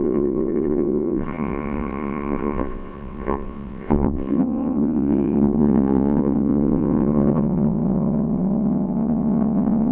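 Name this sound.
engine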